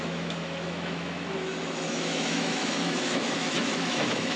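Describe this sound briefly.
New Holland LS170 skid steer loader's diesel engine running under load, its pitch rising and falling as it works the bucket and drives.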